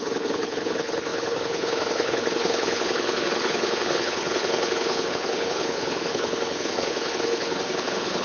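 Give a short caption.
2010 BMW R1200RT motorcycle's boxer-twin engine idling steadily.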